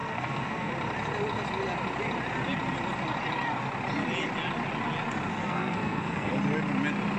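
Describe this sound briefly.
Steady chatter of a crowd in a large hall, mixed with the running of radio-controlled model trucks and construction machines, with a faint steady high tone throughout.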